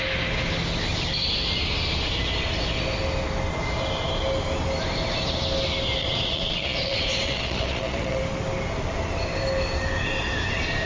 Abandoned soviet rocket base
Inside the rocket tunnel